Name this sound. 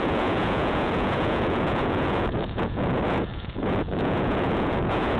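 wind noise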